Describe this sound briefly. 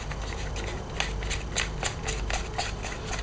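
Meike battery grip's ribbed thumbwheel being spun to drive its mounting screw into the Canon 550D's tripod socket.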